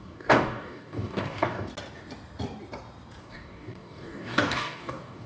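Kitchen handling noises: several sharp knocks and clatters of cupboard doors and dishes, the loudest about half a second in and about four and a half seconds in, with lighter taps in between.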